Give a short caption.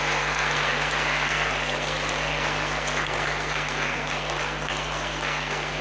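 Audience applauding.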